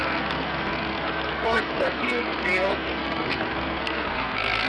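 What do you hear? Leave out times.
1956 Farmall Cub's four-cylinder engine running steadily as the tractor is driven.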